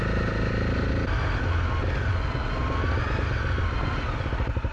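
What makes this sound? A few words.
motorcycle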